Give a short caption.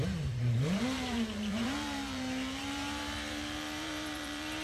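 Suzuki GSX-R1000R's inline-four engine held at high revs in a water-box burnout, the rear tyre spinning on the wet track.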